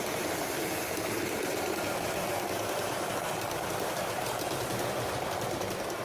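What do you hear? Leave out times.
HO scale model train running along the track.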